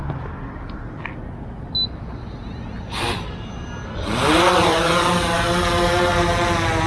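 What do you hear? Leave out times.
Autel EVO II drone on its original, non-low-noise propellers.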